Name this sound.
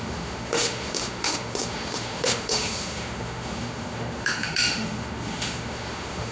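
spoon and bowl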